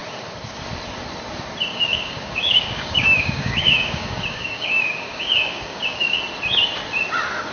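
A songbird singing a run of short chirping phrases, about two a second, starting about one and a half seconds in and ending near the end.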